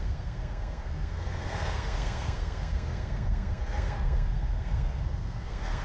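Car driving on a rain-wet road, heard from inside the cabin: a steady low road rumble with a brief swish about every two seconds.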